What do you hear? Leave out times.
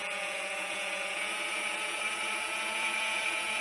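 Quadcopter motors and propellers running with a steady whine: several tones that drift slightly in pitch over an even hiss.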